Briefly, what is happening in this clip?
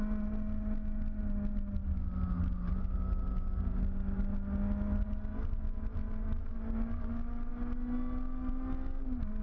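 Honda Civic's K20 four-cylinder engine heard from inside the cabin under hard track driving.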